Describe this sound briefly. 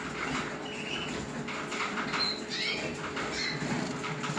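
Canaries moving about in a wire cage: wings fluttering and light ticks and taps, with short high chirps now and then.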